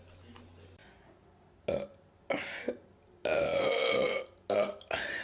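A woman burping: one long, loud belch a little past the middle, lasting about a second, with a few short, quieter sounds before and after it.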